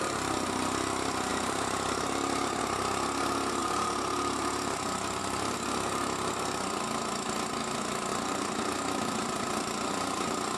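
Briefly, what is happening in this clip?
XYZ 53 cc two-cylinder boxer gasoline engine of a large model aircraft running steadily, its exhaust routed through a muffler to twin Keleo exhausts.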